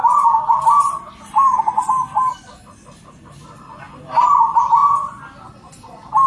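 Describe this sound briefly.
Zebra doves (perkutut) cooing and answering one another.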